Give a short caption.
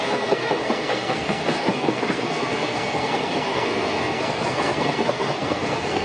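A long freight train of loaded container flatcars rolling past at speed: a continuous rumble with a regular clickety-clack as the wheels cross rail joints.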